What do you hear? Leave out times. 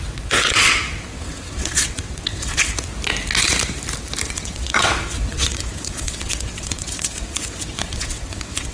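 Thin plastic cup crinkling and crackling as it is squeezed to push out the slime inside.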